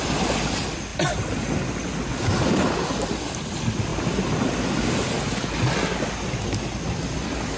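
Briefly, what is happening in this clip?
Surf washing onto a beach.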